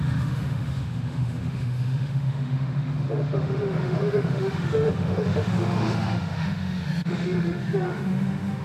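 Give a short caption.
A pack of Lightning Rods oval-racing saloon cars racing round the track, their engines running hard with a wavering pitch that rises and falls as the drivers work the throttle.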